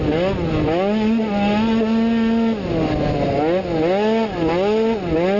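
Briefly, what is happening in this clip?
Automatic racing scooter's small two-stroke engine running at high revs, heard from the rider's seat.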